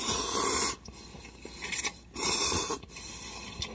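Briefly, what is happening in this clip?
A person slurping instant cup noodles and chewing them with wet mouth smacks and clicks. Four long slurps stand out.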